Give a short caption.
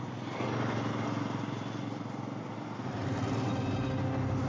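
Royal Enfield motorcycle riding past and away.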